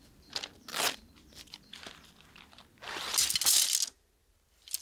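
Crunching and rustling of dry leaf litter as tent poles and their plastic bag are handled, with scattered light clicks. The loudest crunch comes about three and a half seconds in.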